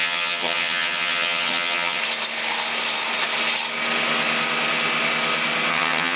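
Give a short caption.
Small engine-driven power equipment running at a steady speed throughout.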